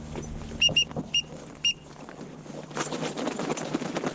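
A few short, high whistled peeps, several in quick succession about a second in and one more near two seconds, over a low steady hum that fades out about halfway. A dense run of rapid clicks and rustling follows in the second half.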